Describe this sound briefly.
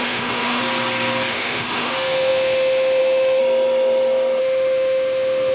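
2013 Bissell Powerforce Helix upright vacuum cleaner running, its motor giving a steady high whine.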